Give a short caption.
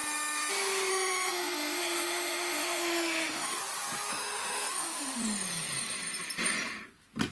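Electric drill mounted in a homemade drill press.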